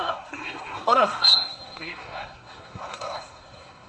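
A basketball bouncing on a hard court, a few separate thuds, with a short high referee's whistle blast about one and a half seconds in.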